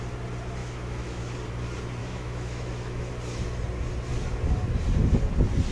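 Aquarium air pump humming steadily, driving a bubble curtain in the tank. Near the end come a few louder low rumbling bumps.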